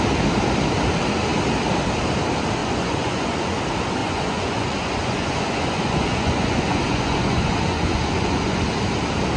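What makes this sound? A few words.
ocean waves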